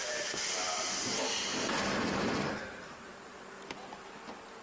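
Locomotive whistle of the express train Myōjō sounding: a hissing, shrill blast, loudest about two seconds in, that cuts off just before three seconds.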